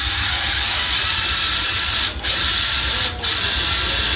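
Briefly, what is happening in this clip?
National EZ6507 cordless drill-driver run free in the air: the motor and chuck whir steadily.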